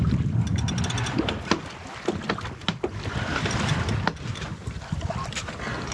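Pearson 35 sailboat under way at sea: wind buffeting the microphone with a steady low rumble, and the sea washing past the hull, with scattered clicks and knocks aboard.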